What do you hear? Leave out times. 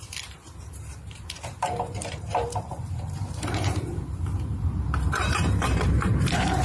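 Light metallic clicks as the fuel-pump control linkage of a Lister SR3 three-cylinder diesel is handled.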